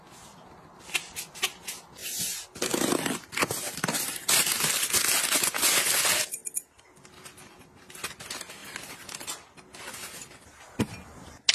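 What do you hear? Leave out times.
Close-up handling sounds of household organizing: plastic packaging rustling, and boxes and containers being set down and slid into place with many small clicks and taps.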